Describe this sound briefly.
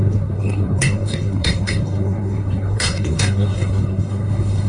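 Metal forks and spoons clinking and scraping against ceramic plates and a bowl, in irregular sharp clicks.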